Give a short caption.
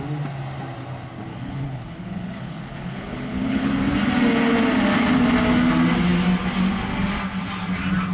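A pack of road-going saloon cars racing around a short oval tarmac track.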